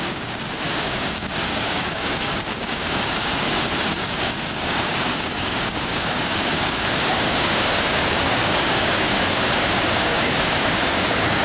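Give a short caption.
Steady, loud rush of Niagara's Horseshoe Falls and the fast water at its brink.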